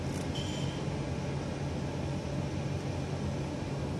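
Steady machine hum with a fan-like hiss, and a brief faint rustle and short high tone about half a second in.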